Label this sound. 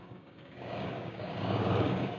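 sewing machine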